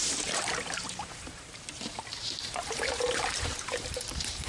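Shallow water trickling and splashing as hands work a trap in it, with scattered small clicks and taps, quieter for a moment then busier again near the end.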